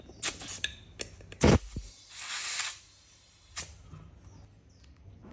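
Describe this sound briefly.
Workshop handling sounds.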